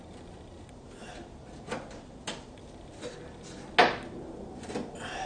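Scattered small clicks and knocks of bolts and a metal mounting bracket being handled while bolts are started by hand into a car's front valance, with one sharper knock about three and a half seconds in.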